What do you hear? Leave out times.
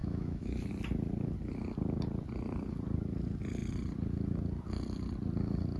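Ginger munchkin cat purring steadily close up while being stroked.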